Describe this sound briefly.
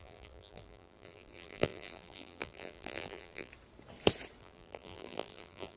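Irregular soft rustling and crackling, broken by about five sharp snaps or clicks.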